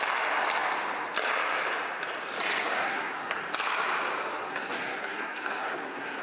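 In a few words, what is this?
ice skates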